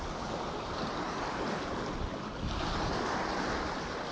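Small waves washing over a rocky shoreline, with wind rumbling on the microphone; a wave surges in louder about two and a half seconds in.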